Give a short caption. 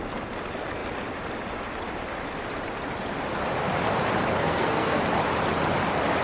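Yosemite Creek running as a slurry of frazil ice and water, a steady rushing noise.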